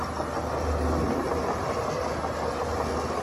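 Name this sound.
bulldozer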